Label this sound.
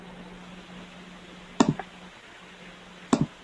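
computer clicks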